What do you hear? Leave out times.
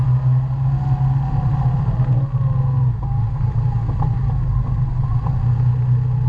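ATV engine running under a rider on a rough dirt trail, its revs rising and falling with the throttle.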